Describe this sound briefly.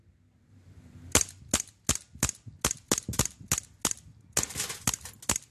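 CO2 air gun fired repeatedly in semi-automatic.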